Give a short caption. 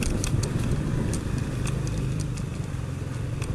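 Yamaha NMAX scooter riding along, a steady low engine and road rumble with scattered light clicks and rattles.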